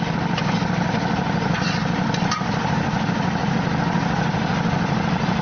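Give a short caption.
Steel spatula scraping and spreading an egg mixture on a hot iron pan, with a few sharp taps of metal on metal, over a steady low engine-like hum.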